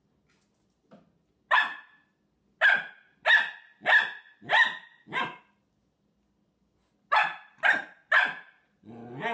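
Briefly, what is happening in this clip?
A three-month-old Australian Shepherd puppy barking at a shot glass: short, sharp barks in quick clusters of two to five.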